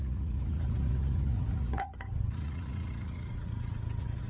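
1989 Volkswagen Cabriolet's four-cylinder engine idling steadily. About two seconds in there is a brief sharp click with a short high tone, and the idle then sounds somewhat different.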